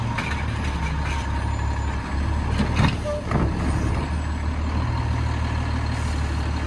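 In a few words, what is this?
garbage truck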